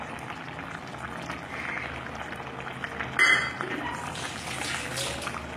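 Thick tomato and date chutney bubbling and popping as it simmers in the pan, with one sharp click about three and a half seconds in.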